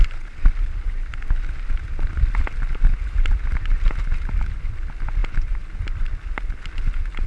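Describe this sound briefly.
Mountain bike rolling fast over a dirt and gravel road: tyres crunching on the gravel, frequent small rattles and knocks from the bike over the bumps, and a steady low rumble of wind and vibration on the rider's camera microphone.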